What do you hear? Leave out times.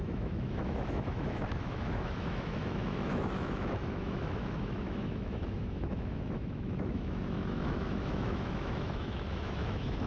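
Heavy wind buffeting the microphone at road speed on a Yamaha WR250X, with the bike's single-cylinder engine running steadily underneath.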